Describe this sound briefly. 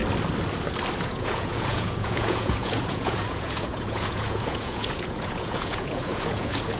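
Boat engine running with a steady low hum.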